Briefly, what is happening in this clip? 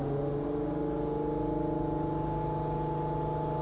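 Turbocharged 3.0-litre VR6 (R32 engine with R30 crank) of a Golf 4 doing a full-load dyno pull, heard from inside the cabin.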